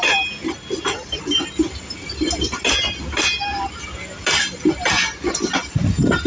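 Passenger train coaches rolling past, their wheels and running gear giving sharp metallic clinks and clanks at irregular intervals over a low rumble. The rumble grows louder near the end.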